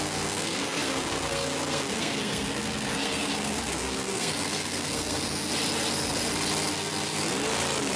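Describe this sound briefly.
Monster truck's 1,500-horsepower Merlin 540 V8 engine under hard throttle while being driven.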